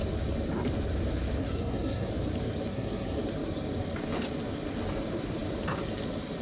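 A steady high chorus of crickets and other insects. Over it come a few sharp clinks of a spatula knocking and scraping on a steel camp griddle, the loudest two near the end.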